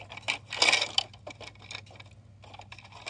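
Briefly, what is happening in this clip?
Plastic toy garbage trucks clicking and rattling as they are worked by hand.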